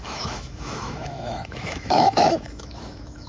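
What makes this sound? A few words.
dog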